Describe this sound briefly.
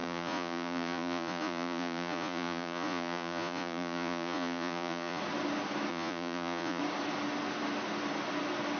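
Steady mechanical whir with a rush of air from a chassis dynamometer setup, typical of the dyno's cooling fan and spinning rollers.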